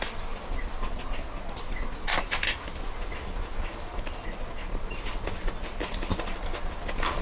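Metal fork and spoon clinking against a ceramic plate: a few sharp clicks, the loudest pair about two and a half seconds in.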